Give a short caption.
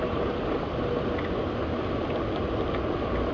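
Steady rain, heard as an even hiss with a few faint ticks of drops, over a faint steady hum.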